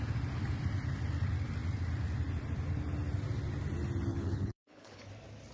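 Engines of cars and motorcycles driving off close by, a steady loud rumble. It cuts off suddenly about four and a half seconds in, leaving much quieter outdoor background noise.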